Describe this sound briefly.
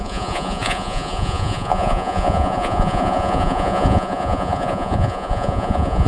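Wind buffeting the microphone of a camera on a moving road bike.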